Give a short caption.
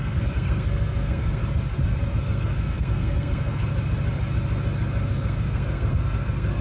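Steady low rumble with a faint hum over it, unchanging throughout: constant background noise.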